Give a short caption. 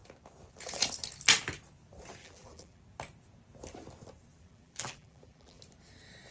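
Handling noise as small items are pulled out of a small coated-canvas barrel bag and set down on a hard tabletop.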